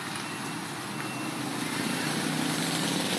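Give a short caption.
Street traffic noise.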